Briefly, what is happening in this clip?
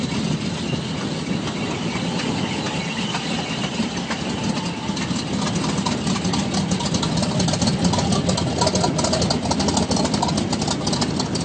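1976 Ford F150's 360 cubic inch FE V8, breathing through long-tube headers and Cherry Bomb glass-pack true dual exhaust, idling steadily. Popping under the hood comes from the right-hand exhaust manifold leaking at loose bolts.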